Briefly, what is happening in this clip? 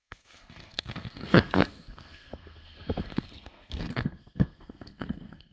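Handling noise of an inflated vinyl whale toy rubbing and bumping against the recording device.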